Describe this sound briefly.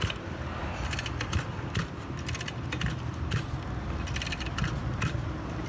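Irregular metallic clicks and light rattles from a small brush cutter engine being worked by hand, as when its recoil starter is pulled slowly to feel the compression, which is fairly good.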